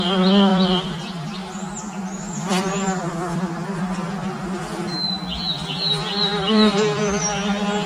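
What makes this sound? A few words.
bee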